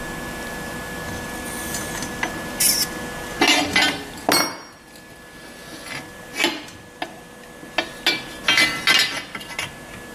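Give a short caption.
Irregular metallic clinks and knocks of steel parts and tools being handled during assembly of a steel-tube bender frame, in scattered clusters, over a steady faint electrical hum.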